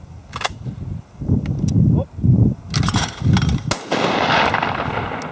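A shotgun fires about three and a half seconds in, a sharp, loud report that rolls away in a long fading echo across the open field. Before it there is a sharp click under half a second in and low gusty rumble of wind on the microphone.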